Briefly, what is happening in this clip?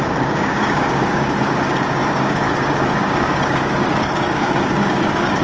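1996 Peterbilt 379 semi truck's diesel engine idling steadily, heard up close.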